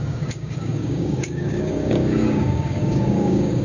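About four sharp clicks of a cutting blade biting into the hard wood of a dug-up bonsai stock's roots, in the first half. In the second half a motor engine hums in the background.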